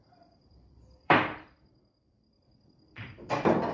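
A cue tip striking the cue ball hard in an elevated-cue curve (massé) shot: one sharp, loud click about a second in. Near the end the rolling ball hits the rail, a shorter cluster of knocks.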